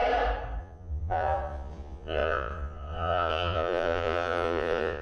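A person's voice sounding in three stretches, the last and longest lasting about three seconds, without clear words; the voice is totally different from normal.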